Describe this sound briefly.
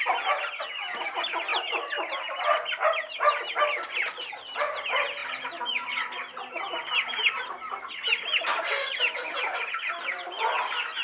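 A flock of young chickens peeping together, a dense, continuous stream of short, high, falling chirps overlapping one another.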